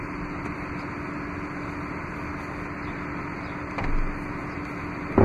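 Steady hum and hiss, with a soft thud about four seconds in and a short sharp knock near the end as the removable centre seat section is set onto its floor latch hooks.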